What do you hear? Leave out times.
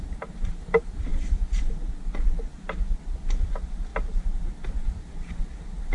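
Footsteps climbing stone stairs.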